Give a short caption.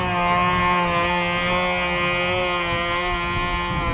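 Small KMD-2.5 model diesel engine of a model airplane in flight, running at high revs as a steady, high-pitched drone whose pitch wavers slightly, with a low rumble of wind on the microphone.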